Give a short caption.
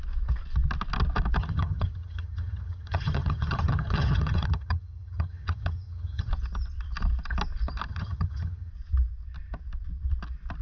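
Bafang-powered Orange Gyro electric mountain bike clattering and rattling over loose stones and rocks, with a constant low rumble from the ride.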